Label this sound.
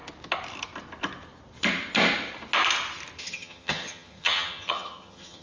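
hand tools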